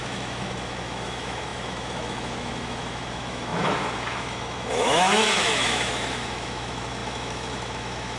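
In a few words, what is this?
chainsaw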